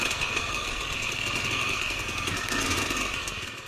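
Dirt bike engine running steadily, fading over the last half second and then cutting off.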